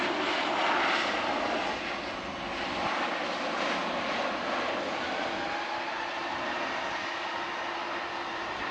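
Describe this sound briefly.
Jet airliner engines at low taxi power: a steady whine with a fixed hum from the Airbus A319's CFM56 engines.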